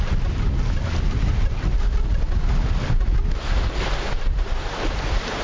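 Wind buffeting the microphone over small surf breaking on a beach, a loud steady rumble with a hiss of waves.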